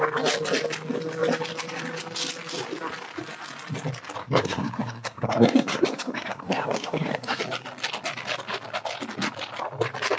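Motorcycle engine running at a steady pitch, its note dropping about four seconds in, with wind buffeting the microphone throughout.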